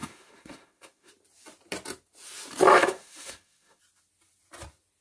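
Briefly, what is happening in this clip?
Cardboard kit box being opened by hand.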